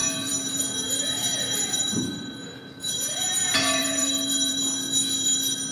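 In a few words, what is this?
bell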